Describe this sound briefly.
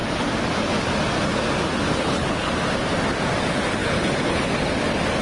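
Ocean surf.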